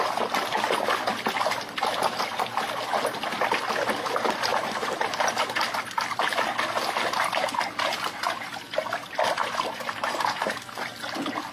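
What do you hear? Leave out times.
Water splashing and trickling, irregular and continuous.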